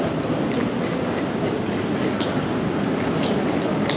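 Steady background noise of an airport terminal: an even low rumble and hiss with a few faint ticks.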